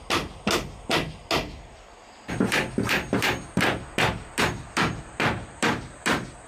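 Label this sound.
hammer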